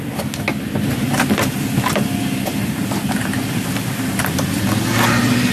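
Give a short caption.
Irregular small clicks and knocks of hands reconnecting rubber hoses and plastic connectors in a car's engine bay.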